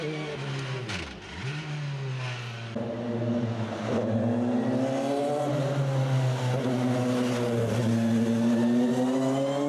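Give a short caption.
Dallara F301 Formula 3 single-seater racing engine at full throttle, its pitch climbing and dropping again and again as it accelerates, shifts gear and brakes for the hairpins.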